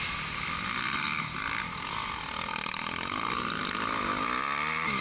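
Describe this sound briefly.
Honda CRF250R's single-cylinder four-stroke engine being raced: revving up and dropping off again and again, the pitch rising as the throttle is opened and falling back off the throttle.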